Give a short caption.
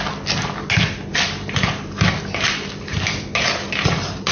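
A spatula stirring and folding wet carrot cake batter (grated carrot in oil, sugar and egg) in a mixing bowl.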